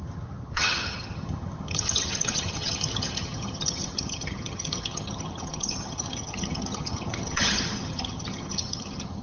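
A self-powered wireless switch clicks, and about a second later a small fountain pump starts spouting water into a bird bath, trickling and splashing steadily. Near the end the switch clicks again and the water dies away a moment later.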